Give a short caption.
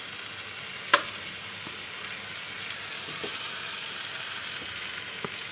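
Tomato-onion chicken gravy sizzling steadily in a pan on a gas flame.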